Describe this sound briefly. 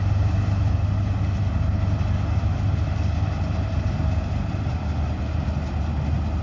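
Punni Grain Cruiser combine harvester running steadily while harvesting soybeans: a continuous diesel engine hum with the threshing machinery.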